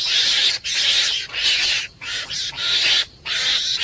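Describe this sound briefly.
Mongoose calling: harsh, high-pitched calls repeated over and over in rapid succession with short breaks between them.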